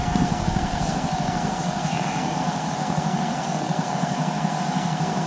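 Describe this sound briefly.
A steady, engine-like mechanical hum.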